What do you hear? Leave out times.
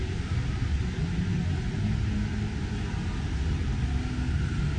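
A steady low rumble with an even hiss above it.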